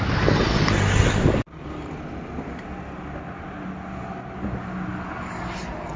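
Wind buffeting the microphone as a loud rumble, cut off abruptly about one and a half seconds in. It gives way to quieter, steady road-side noise with a faint low hum.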